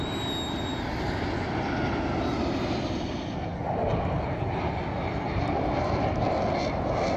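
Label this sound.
jet aircraft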